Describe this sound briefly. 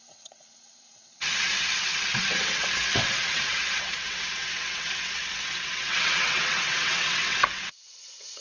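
Chicken breast, onion and minced garlic sizzling as they are stir-fried in a frying pan, with utensils clicking against the pan.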